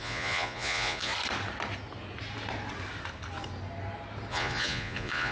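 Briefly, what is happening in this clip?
Hands working a sand-casting mould: light scraping and rubbing of sand on the board and flask.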